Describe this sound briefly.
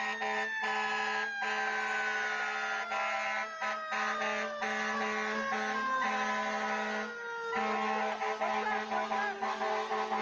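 Fire truck siren wailing.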